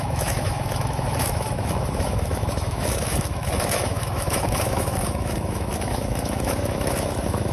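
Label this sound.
motorcycle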